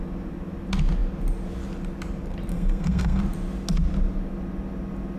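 A few scattered computer keyboard keystrokes, about five short clicks spread over several seconds, over a faint steady hum.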